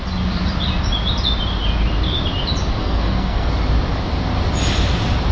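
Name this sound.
traffic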